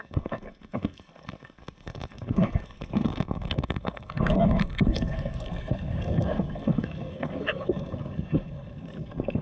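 Muffled underwater audio picked up by an action camera: water movement and bubbling with many scattered sharp clicks, getting louder and busier about four seconds in.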